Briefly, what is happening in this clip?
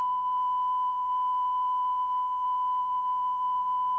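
Off-air test tone of a TV channel after sign-off: one steady, unbroken high-pitched beep that starts abruptly and holds at a constant pitch and level.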